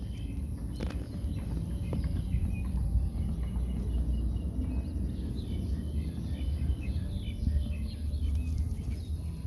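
Outdoor ambience: a steady low rumble, like wind on the microphone, under a thin high whine, with faint scattered chirps.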